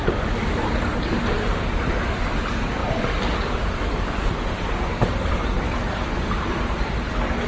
Aarau, center, night, Schweiz - nacht3
One is looking for cigarettes, the walker comes home...